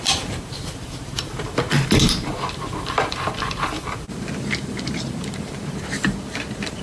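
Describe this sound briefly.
Small clicks and taps of a hex driver and metal screws on an RC crawler's plastic transmission case as the motor mounting screws are tightened down.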